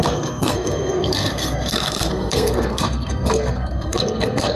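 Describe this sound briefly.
A person chewing food with lip smacks, giving irregular sharp mouth clicks over a steady low hum.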